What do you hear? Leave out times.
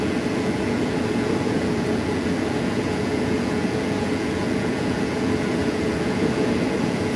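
Steady mechanical drone of running machinery, with a few constant pitches in it.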